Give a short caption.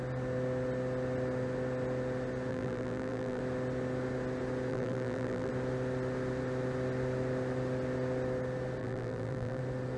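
Electric motor and propeller of an E-flite Cessna 150 RC plane droning steadily at cruise throttle, heard from on board over a rush of air.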